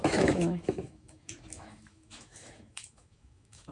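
A short 'oh' over a burst of rustling as something is swept close to the microphone in the first second, then faint scattered clicks and rustles of small items being handled.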